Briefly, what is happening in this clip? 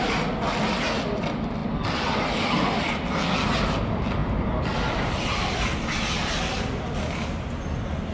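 Loud, steady background noise with a heavy low rumble and no distinct events.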